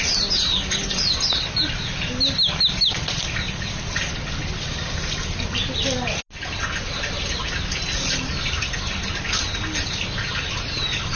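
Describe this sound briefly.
Poultry chicks peeping in quick, short falling peeps, faint and scattered.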